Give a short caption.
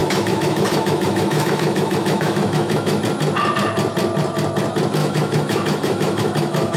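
CNY E900 computerized embroidery machine stitching a design.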